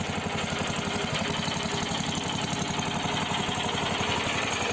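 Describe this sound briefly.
A homemade mini tractor's Brait BR445PE 17-horsepower single-cylinder petrol engine running at a steady speed, with a fast, even firing beat.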